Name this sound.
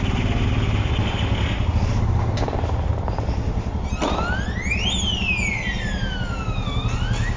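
motorcycle engine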